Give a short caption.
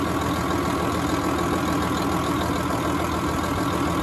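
Tractor's diesel engine idling steadily, with its engine-driven cooling fan turning.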